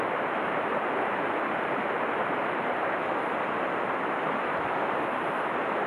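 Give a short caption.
Rushing water of a rocky mountain stream running over rapids, a steady, even roar.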